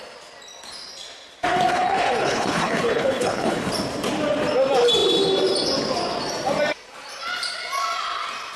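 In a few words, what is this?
crowd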